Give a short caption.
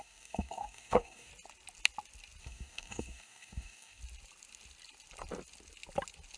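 Underwater sound.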